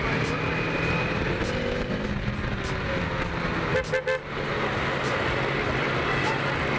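Bajaj Dominar 400's single-cylinder engine running under way through traffic, with road and wind noise on the helmet-mounted camera's mic. A vehicle horn sounds near the start.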